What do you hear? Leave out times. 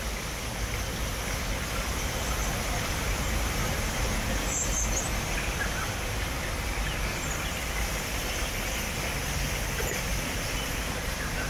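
Outdoor ambience.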